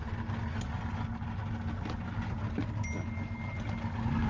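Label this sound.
outboard motor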